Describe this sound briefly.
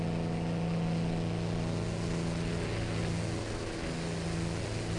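Propeller airplane's engine during the takeoff roll.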